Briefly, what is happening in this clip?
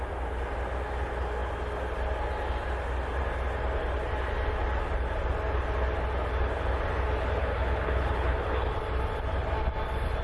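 A 2M62U twin-section diesel freight locomotive, its two-stroke diesel engines running with a steady low rumble that grows louder as it approaches.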